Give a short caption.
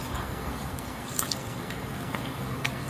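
A person eating spicy instant noodles with chopsticks: quiet chewing and small clicks, with a few short, sharp sucking noises.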